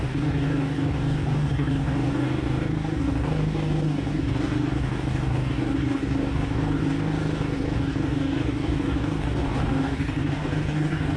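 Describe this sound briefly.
Small single-cylinder four-stroke engine of a 125cc SSR pit bike idling steadily.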